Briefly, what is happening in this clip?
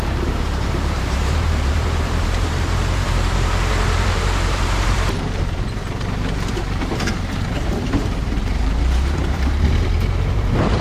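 A 4x4 jeep driving over a rough, rocky riverbed: a steady low engine rumble mixed with road noise.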